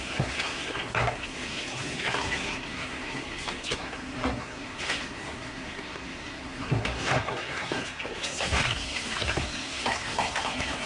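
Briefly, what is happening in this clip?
Kitchen tap running into a stainless steel bowl of raw chicken feet in a steel sink, with splashing as hands rinse and rub them, and scattered short knocks and clatter as the feet and bowl are handled.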